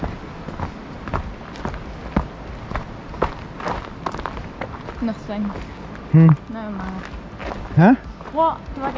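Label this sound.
footsteps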